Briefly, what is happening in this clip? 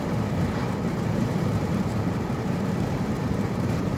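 Steady rumble of tyre and engine noise inside a moving car's cabin, even throughout.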